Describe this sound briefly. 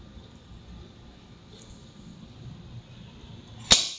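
A few faint ticks of fingers pressing a membrane keypad.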